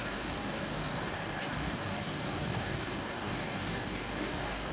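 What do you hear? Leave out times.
Eurostar high-speed train beside the platform, giving a steady hiss with a faint high tone running through it.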